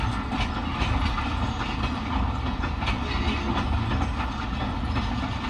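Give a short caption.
A steam locomotive recording playing through a Toyota Prius's stock car-audio speakers, heard inside the parked car's cabin: a train running, with a steady rumble and a stream of clicks.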